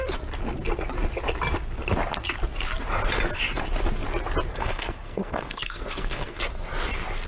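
Close-up eating sounds: biting and chewing corn on the cob and meat, with many small clicks and clinks of chopsticks against ceramic bowls and plates.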